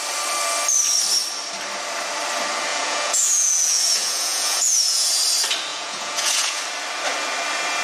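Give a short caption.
Concrete tile press machine running with a steady motor noise as it cycles.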